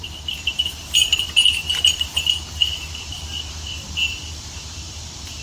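An insect chirping in a rapid, high-pitched pulsing trill that is strongest in the first half. It is broken by a few sharp clinks between about one and two seconds in.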